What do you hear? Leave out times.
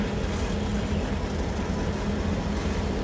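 Diesel locomotive engine running with a steady low hum, slowly growing louder as the CN unit draws closer.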